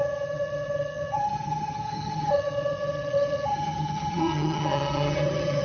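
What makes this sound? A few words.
crossing alarm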